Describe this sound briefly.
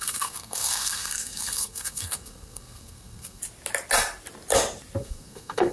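Glossy slime being stretched, squeezed and kneaded by hand, giving sticky clicking, popping and crackling sounds in irregular bursts with short pauses between them.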